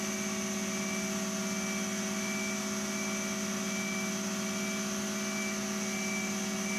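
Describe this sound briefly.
Dennis Eagle refuse truck's engine and hydraulic pump running at a steady pitch as the tailgate lifts open, heard from inside the cab.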